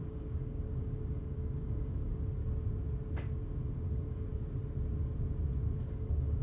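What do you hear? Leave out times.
Cabin sound of a Class 450 Desiro third-rail electric multiple unit getting under way.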